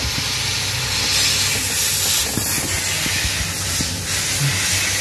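A steady hiss with a few faint clicks.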